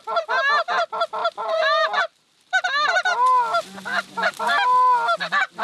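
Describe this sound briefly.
Goose calling: loud, rapid runs of honks and clucks in bursts, with short pauses between, as geese are worked in over a decoy spread.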